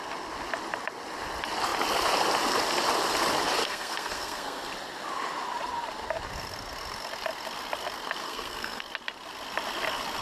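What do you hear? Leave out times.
Mountain bike ridden fast down a rocky trail: a steady rush of noise with many sharp rattles and knocks as the wheels and frame clatter over loose stones.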